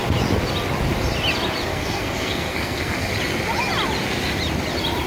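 Outdoor ambience: a steady low background rumble with a few faint, scattered bird chirps and one brief tap just after the start.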